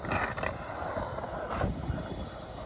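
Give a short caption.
Skateboard wheels rolling on the concrete of a pool bowl.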